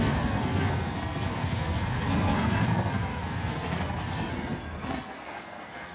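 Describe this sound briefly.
WAP-7 electric locomotive's horn sounding one long blast that drops slightly in pitch as it ends.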